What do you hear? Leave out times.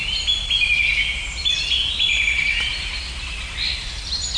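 Songbirds chirping and trilling together over a steady low hum.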